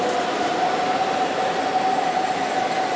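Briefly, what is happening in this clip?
Hamburg S-Bahn class 474 electric multiple unit rolling slowly into a station and braking almost to a stop. Its traction motors and inverters give a steady electric whine over the rumble of the wheels on the rails.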